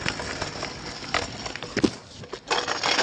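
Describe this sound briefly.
Crackling, rustling handling noise on a phone microphone, many small irregular clicks over a steady hiss.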